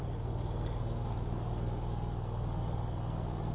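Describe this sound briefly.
Mud motor on a duck boat running steadily under way, a constant low engine drone over the rush of water and spray.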